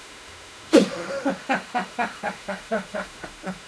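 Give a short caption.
A faint steady hiss.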